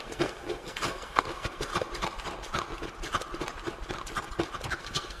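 Ice being bitten and chewed close to the microphone: a rapid, irregular run of sharp crunching cracks, several a second.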